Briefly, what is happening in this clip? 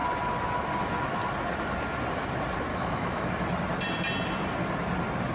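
Gantry CNC drilling-milling machine's spindle cutting a metal ring workpiece: a steady machining noise.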